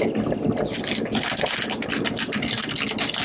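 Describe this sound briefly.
A pot of instant noodles in water bubbling on the stove: a steady hiss with many small crackles.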